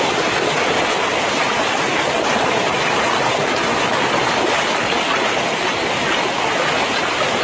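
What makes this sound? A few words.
floodwater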